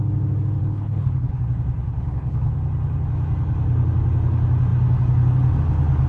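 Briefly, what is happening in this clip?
2016 Camaro SS's 6.2-litre V8 heard from inside the cabin, accelerating up to highway speed.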